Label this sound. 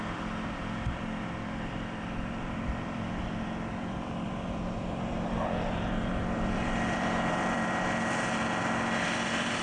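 light aircraft engine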